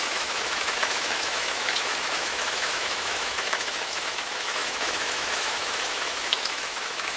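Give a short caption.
Heavy rain pouring steadily onto a garden and paving, a dense even hiss dotted with scattered sharp ticks of single drops landing close by.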